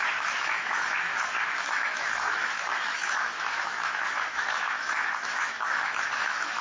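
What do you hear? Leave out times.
Audience applauding steadily.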